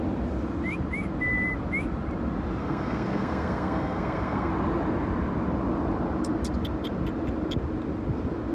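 A few short whistled notes, rising chirps and one held note, about half a second in, over a steady background hum; a quick run of faint clicks follows near the end.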